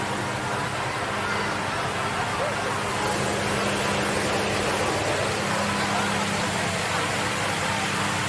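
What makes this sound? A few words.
crowd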